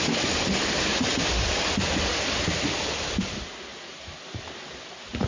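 Steady rush of a stream with a hiker's footsteps at walking pace. A little past halfway the rushing cuts off abruptly, leaving quieter, scattered steps.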